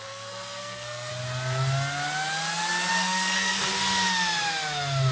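Dell PowerEdge R710 server fan driven by a fan controller, spinning up towards about 10,000 RPM: its high whine rises in pitch for about four seconds with a growing rush of air, then falls again near the end as it slows.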